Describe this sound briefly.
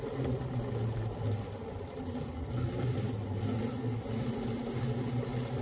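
Riding noise from a custom 52-volt, 1800-watt electric mini scrambler on the move.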